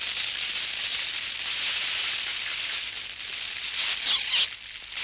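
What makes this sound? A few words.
snake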